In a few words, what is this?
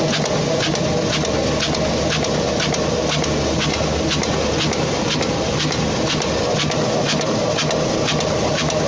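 machine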